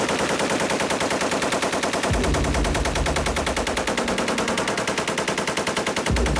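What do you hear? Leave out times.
SAR 762 MT belt-fed machine gun firing 7.62×51 mm NATO rounds in sustained automatic fire, a rapid unbroken stream of shots.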